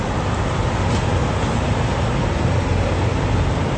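Steady low rumble of idling diesel truck engines, an even drone with no single event standing out.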